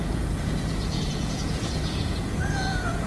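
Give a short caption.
Orange tabby tomcat giving three short meows that fall in pitch as it walks up.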